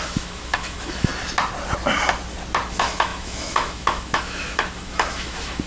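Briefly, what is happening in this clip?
Chalk writing on a blackboard.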